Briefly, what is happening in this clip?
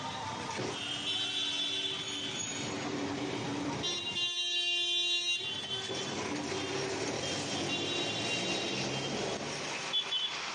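Busy street traffic heard from a moving tram, with vehicle horns honking again and again.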